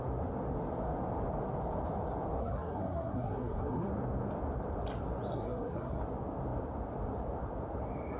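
A few faint, short, high small-bird chirps over a steady low outdoor background noise, with a single sharp click about five seconds in.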